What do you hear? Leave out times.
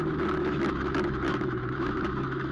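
250 cc quad ATV engine running hard, heard onboard.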